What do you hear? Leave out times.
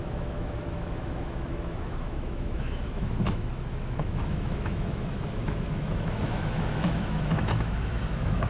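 Street traffic and road noise heard from a moving bicycle: a steady low rumble with cars passing, and a few sharp clicks.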